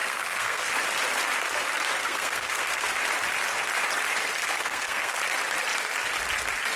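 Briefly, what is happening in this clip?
Studio audience applauding, a steady dense clapping of many hands.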